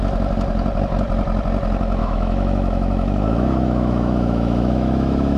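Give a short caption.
A motorcycle engine running steadily while riding.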